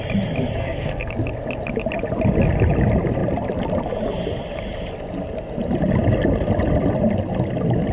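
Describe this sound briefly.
Underwater sound heard from inside a camera's waterproof housing: an uneven low rumble and gurgle of moving water.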